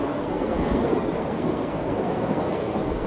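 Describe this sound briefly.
Fast-flowing stream rushing through shallow rapids in a steady hiss of water.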